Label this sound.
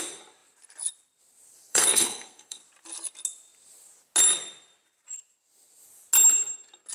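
metal clinks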